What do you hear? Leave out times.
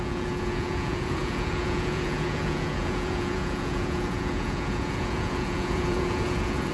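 Car driving at highway speed, heard from inside: a steady rumble of road and engine noise with a constant low hum.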